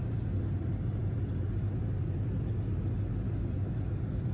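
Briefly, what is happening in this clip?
Airliner cabin noise: the engines and rushing air make a loud, steady low rumble that does not change.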